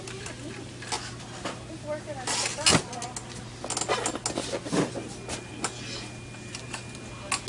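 Scattered knocks and rattles from a wire shopping cart and a plastic ball being handled, the sharpest knock about two and a half seconds in, over a low steady hum and faint voices.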